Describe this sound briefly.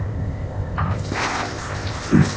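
Tap water running into a washbasin and splashing as a face is washed by hand.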